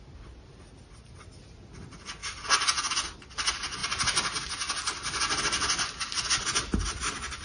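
Paintbrush scrubbing acrylic paint onto a stretched canvas in many quick, short scratchy strokes, starting about two seconds in.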